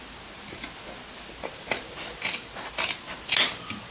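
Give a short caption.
Scissors snipping through layered fabric with padding, a faint run of short, irregular cuts as the piece is trimmed along its seam.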